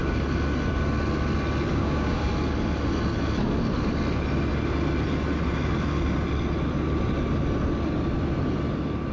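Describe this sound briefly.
Case IH Steiger 470 four-wheel-drive tractor's diesel engine running steadily as it drives over and packs a corn silage pile, a deep rumble with a steady whine on top.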